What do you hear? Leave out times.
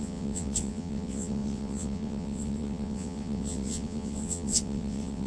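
Paring knife shaving the skin off the side of a raw carrot: faint, scattered scraping ticks as the blade cuts through, over a steady low hum.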